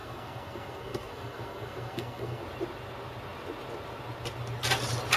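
Pen tapping and scratching faintly on a sheet of paper during drawing, then the paper rustling as it is handled and picked up near the end, over a steady low hum.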